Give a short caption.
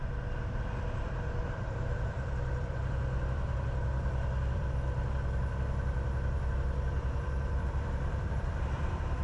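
Semi truck on the move, heard from inside the cab.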